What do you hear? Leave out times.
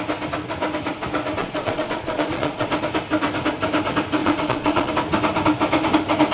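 A 12¼-inch gauge miniature steam locomotive built by Exmoor Steam Railway approaching with its train of passenger carriages, growing steadily louder as it draws near and comes past.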